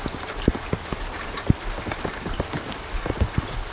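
Scattered light taps and clicks over a faint background, with one sharper knock under a second in and another about a second later.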